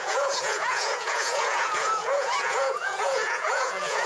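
A yard full of sled dogs calling all at once: many short yelps and whines that rise and fall, overlapping without a pause.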